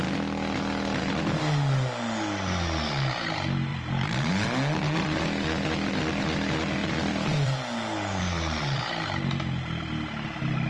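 Audi S3 8V's turbocharged 2.0-litre four-cylinder, exhausting straight out through a cut-out in the bonnet, revved up and held at steady high revs, then let fall, twice. A high whistle falls in pitch as the revs drop each time.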